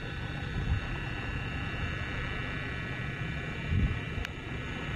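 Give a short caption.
Steady low rumble of distant engine noise.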